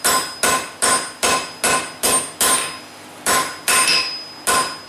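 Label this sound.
hammer on anvil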